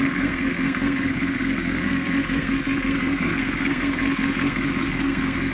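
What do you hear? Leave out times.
Sport motorcycle engine running steadily under way at a slow riding pace, its exhaust loud.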